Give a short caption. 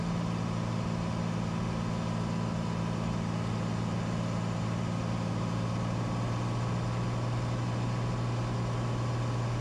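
Light aircraft's engine and propeller running steadily.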